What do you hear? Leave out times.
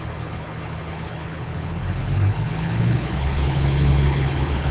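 Class 143 Pacer diesel railbus pulling away from the platform.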